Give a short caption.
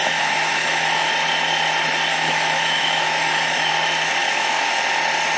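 Milling machine taking a cut with a 5/8-inch end mill, milling a flat on the tang of an MT3 arbor under flood coolant: a steady machining noise over a constant hum.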